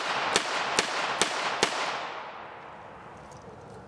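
Smith & Wesson Model 351 PD AirLite .22 Magnum revolver firing five quick shots, about two and a half a second, each sharp crack followed by echo that fades away over the next second or so.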